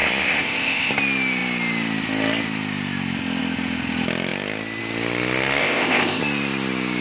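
Vespa Primavera's four-stroke single-cylinder engine revved up and back down twice through a hollowed-out aftermarket silencer, the exhaust note climbing to a peak about half a second in and again around five and a half seconds in. A thin whine rises and falls with the revs.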